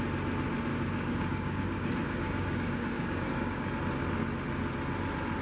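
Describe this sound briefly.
International Harvester 350 Utility tractor engine idling steadily.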